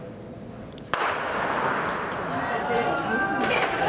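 Starter's pistol fired for a 110 m hurdles start, one sharp crack about a second in, followed at once by spectators cheering and shouting as the race begins.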